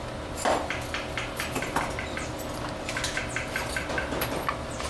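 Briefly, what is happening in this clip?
Light clicks and taps of parts being handled on a truck diesel engine's cylinder head.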